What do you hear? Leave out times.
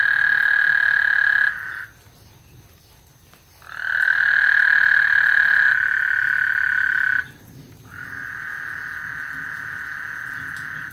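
Frogs calling.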